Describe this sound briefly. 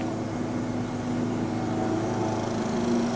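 Steady hum holding a few fixed pitches over a light hiss.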